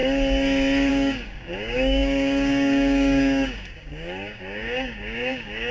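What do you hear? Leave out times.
Polaris Pro RMK 800 snowmobile's two-stroke 800 cc engine revving again and again while ploughing through deep powder snow.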